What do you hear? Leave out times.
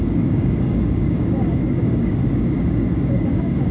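Steady cabin noise of a Boeing 737-800 in flight, heard from a seat over the wing: a deep rumble of its CFM56 engines and airflow, with a thin steady whine above it.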